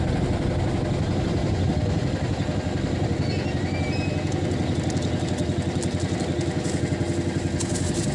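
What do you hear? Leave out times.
Small boat's engine running steadily, with a fast, even chugging.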